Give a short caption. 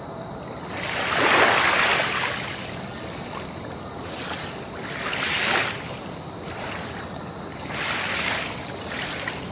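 Small harbour waves lapping gently.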